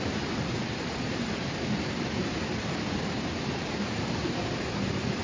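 Steady rain on a sheet-metal roof, an even, unbroken rush of noise.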